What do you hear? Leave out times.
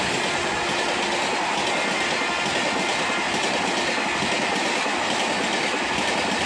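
LHB passenger coaches of an express train passing close by at about 125 km/h: a loud, dense rush of wheels on rail and wind.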